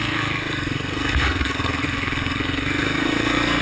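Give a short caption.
Sport quad's single-cylinder four-stroke engine running steadily while riding a bumpy dirt trail, heard from the quad itself.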